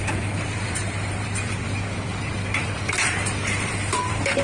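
Steel ladle clinking against stainless-steel food pots and lids, a few sharp knocks about three seconds in and again near the end, over steady street traffic noise with a constant low hum.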